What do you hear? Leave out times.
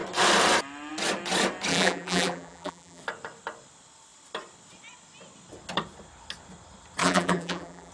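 Irregular metal clanks, knocks and scraping as the rusted muffler and sheet-metal hood panel of a 1969 Ford 4000 tractor are worked loose by hand. Some knocks ring on briefly.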